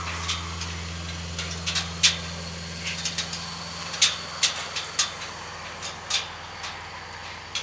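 A steady low mechanical hum, like a motor running, with irregular sharp clicks and taps over it, a cluster of them around the middle.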